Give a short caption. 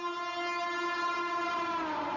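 Air horn of a WAP-7 electric locomotive hauling the Shatabdi Express, sounded in one long steady blast as the train speeds past.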